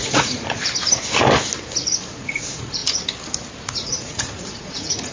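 Small birds chirping in short, high calls, with scattered clicks and one louder knock about one and a half seconds in.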